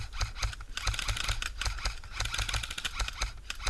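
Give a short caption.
Airsoft gunfire.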